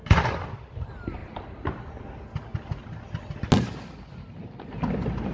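Aerial fireworks: two loud shell bursts, the first about a third of a second in and the second near the four-second mark, each followed by a rumbling echo, with smaller pops between them. From about five seconds in comes a denser crackle of many small reports.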